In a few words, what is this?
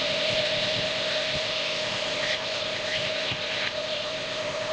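vacuum cleaner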